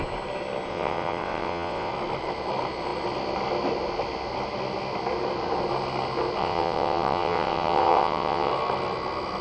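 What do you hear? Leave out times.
Spindle motor of a homemade CNC router running steadily as its bit mills clear plastic sheet, with a steady high whine.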